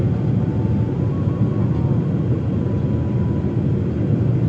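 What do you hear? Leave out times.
Jet airliner cabin noise heard from a window seat beside the engine during the landing approach: a steady, dense rumble of engine and airflow. A faint whine rides on top, shifting slightly up and down in pitch a few times.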